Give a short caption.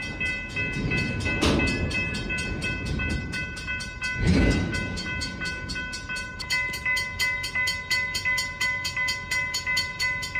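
Freight train tank cars rolling slowly past with a low rumble and four loud clanks from wheels and couplers. A grade-crossing bell rings over it in a steady, even rhythm.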